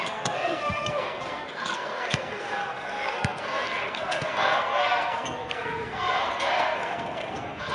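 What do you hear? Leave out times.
Basketball bouncing on a hardwood court, a scatter of sharp knocks, over the voices of players and crowd in a gymnasium.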